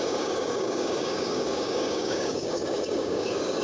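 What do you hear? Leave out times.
A backpacking canister gas stove is lit.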